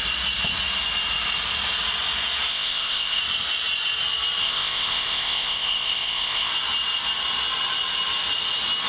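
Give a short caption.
Sound-fitted model diesel locomotive: its sound decoder plays a diesel engine idling with a high turbocharger whine.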